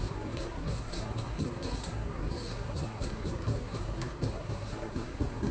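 Marker squeaking and scratching on a whiteboard in a rapid run of short strokes, several a second, as capital letters are written by hand.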